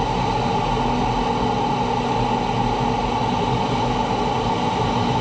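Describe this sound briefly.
T-45 Goshawk jet trainer's Rolls-Royce Adour turbofan and rushing airflow in low-level flight: a loud, steady drone with an even hum and hiss that does not change.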